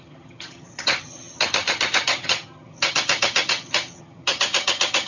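Electric chiropractic adjusting instrument tapping on a dog's back. It fires in quick trains of sharp clicks, about nine a second, each train lasting about a second with short pauses between, after a few single clicks at the start. A low steady hum runs underneath.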